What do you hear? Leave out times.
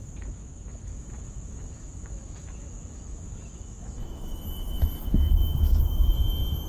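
Steady high-pitched insect drone with faint, regular footsteps.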